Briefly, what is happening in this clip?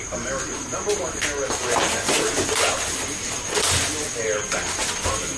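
Baseball card packs and cards being handled at a table.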